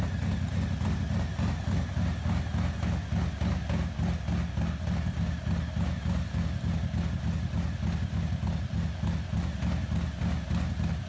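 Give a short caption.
Harley-Davidson Fat Boy's Milwaukee-Eight 114 V-twin, with an S&S 475 cam and Vance & Hines Eliminator mufflers, blipped through a run of quick revs.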